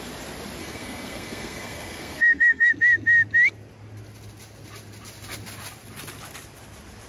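A shallow stream running, which cuts off about two seconds in. Then six quick high whistle pips, the last one sliding upward: a recall whistle calling the dogs back.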